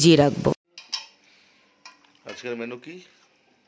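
A woman's voice trails off early, then a couple of short, sharp clinks of a steel bowl and utensil, and a brief voice sound a little past halfway.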